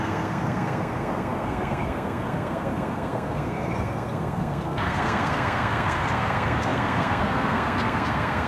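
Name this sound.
ambience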